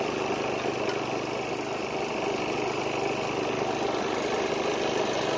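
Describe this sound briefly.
8-horsepower Briggs & Stratton engine on a Montgomery Ward snowblower, running steadily with small rises and falls in level.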